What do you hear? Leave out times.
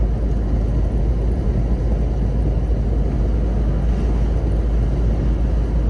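Car driving at steady road speed, heard from inside the cabin: a constant low rumble of engine and tyres on the tarmac.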